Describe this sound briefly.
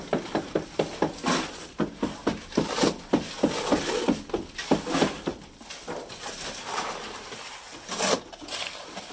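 Manual concrete work: knocks, clatter and scraping of buckets and hand tools in wet concrete.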